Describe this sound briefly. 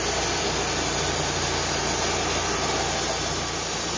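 Engine-driven portable bandsaw mill sawing lengthwise through a pine beam: the engine runs steadily under load while the band blade cuts.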